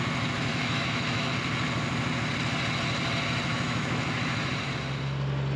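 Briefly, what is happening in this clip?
Toyota Land Cruiser's engine working hard under load through a deep muddy water crossing, held at steady high revs for most of the stretch.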